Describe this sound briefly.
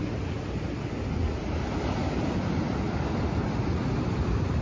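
Ocean surf.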